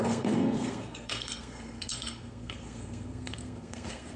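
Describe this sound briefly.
Steel open-end spanner clinking and scraping on brass wall fittings while a bathroom wall mixer is fitted.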